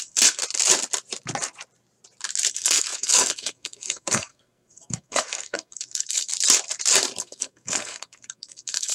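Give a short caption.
Foil trading-card pack wrappers being torn open and crinkled in hand, one pack after another.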